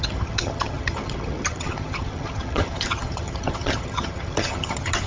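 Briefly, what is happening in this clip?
Close-miked eating by two people: steady chewing of instant noodles and grilled chicken, with many small wet mouth clicks over a low steady hum.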